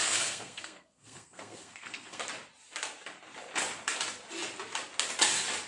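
Gift wrapping paper being torn off and crumpled as a present is unwrapped, in uneven crackling bursts, loudest at the start and again near the end.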